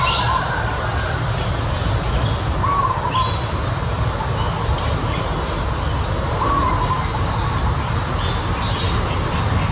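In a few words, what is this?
bird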